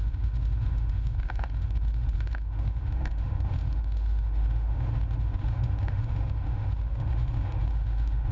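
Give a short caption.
Wind buffeting and road vibration picked up by a GoPro on a bicycle mount while riding: a loud, steady low rumble.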